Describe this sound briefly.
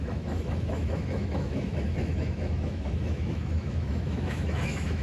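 CSX freight train of covered hopper cars rolling past close by: a steady low rumble of steel wheels on rail with repeated clicks as the wheels run over the rail joints.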